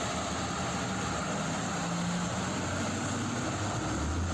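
Diesel engine of a heavy fuel tanker truck running as it drives on a wet road, under a loud, steady hiss.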